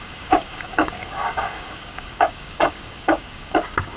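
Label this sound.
underwater clicks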